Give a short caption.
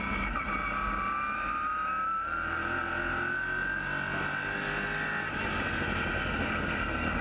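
Race car engine at racing speed, heard from inside the cockpit.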